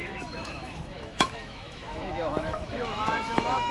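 A single sharp crack of a bat hitting a ball off a batting tee about one and a half seconds in, followed by voices shouting and cheering that grow louder toward the end.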